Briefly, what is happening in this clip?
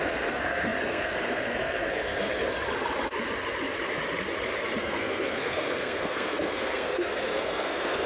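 Steady rushing of a creek running high after rain.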